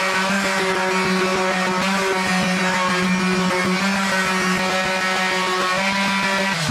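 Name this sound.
motor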